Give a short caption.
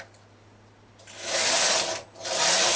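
Singer 155 bulky knitting machine carriage pushed back and forth across the needle bed, knitting rows of a narrow mitten thumb.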